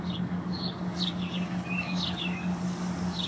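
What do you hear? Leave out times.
Osprey calling: a long series of short, high whistled chirps.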